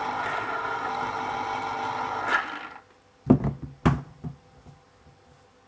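Electric citrus juicer's motor running steadily while an orange half is pressed onto the spinning reamer, cutting off about two and a half seconds in. Then two sharp knocks and a few lighter clicks.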